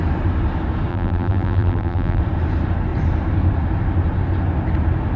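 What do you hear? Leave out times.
Steady road and tyre noise heard inside the cabin of a Tesla electric car cruising at highway speed, a constant low rumble with a hiss of air over it.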